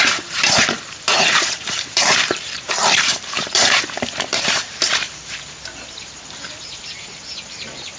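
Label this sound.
food mixing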